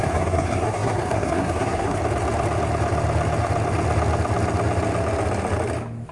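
Singer Serenade electric sewing machine running steadily, its needle stitching through a thick stuffed cushion edge, then stopping suddenly about six seconds in.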